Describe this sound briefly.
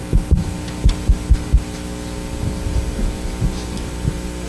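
Steady electrical mains hum from the church sound system.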